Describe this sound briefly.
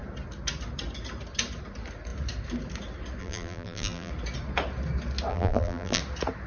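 Cockatiels pecking at a millet spray and moving about on a wire cage top.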